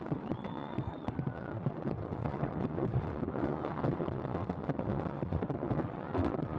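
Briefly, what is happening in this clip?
Fireworks display with shells bursting and crackling in a dense, continuous run of sharp cracks and pops.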